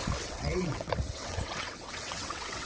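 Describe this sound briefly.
Water sloshing and splashing around people wading, with indistinct voices now and then.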